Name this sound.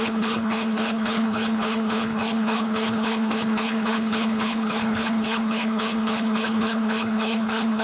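car engine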